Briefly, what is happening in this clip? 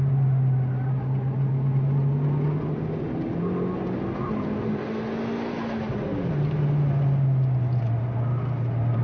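Turbocharged 2002 Hyundai Tiburon's 2.0-litre four-cylinder engine pulling hard, heard from inside the cabin.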